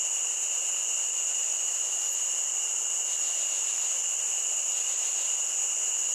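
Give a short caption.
Open-field ambience: a low wind rumble.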